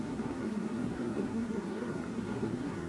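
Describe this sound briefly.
Cook's Essentials air fryer running just after being started.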